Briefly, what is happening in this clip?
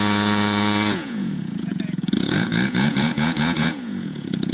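Engine of a large-scale Hangar 9 Extra 300 RC aerobatic plane running steadily at high throttle on the ground.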